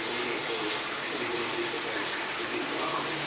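Steady running, splashing water from an aquarium's water circulation, an unbroken even rush.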